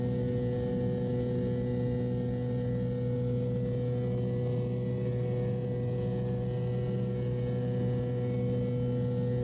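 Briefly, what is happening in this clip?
Pratt & Whitney JT8D-219 turbofan engine of an MD-88 running steadily in flight, heard from the cabin right beside the tail-mounted engine: a loud, even drone with a low hum and steady higher whining tones.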